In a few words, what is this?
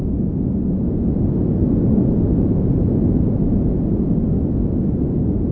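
wind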